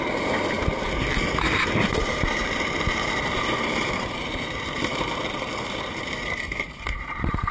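Longboard wheels rolling on asphalt: a steady roar with a few sharp knocks about two seconds in. It quietens near the end, with a few more knocks.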